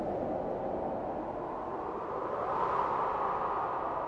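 A steady rushing noise, with no clear pitch or beat, that swells slightly about three seconds in.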